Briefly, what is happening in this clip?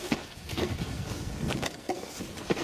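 A sled carrying the camera sliding over crusty snow: a continuous scraping crunch, broken by many irregular knocks and jolts.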